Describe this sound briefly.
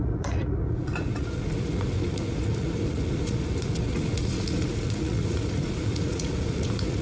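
Raw shrimp frying in olive oil in a nonstick skillet: a steady sizzle with scattered small pops and a few light knocks.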